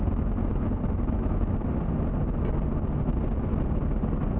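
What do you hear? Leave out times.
A vehicle driving along at a steady speed, heard from inside the cab: a constant low rumble of engine and road noise.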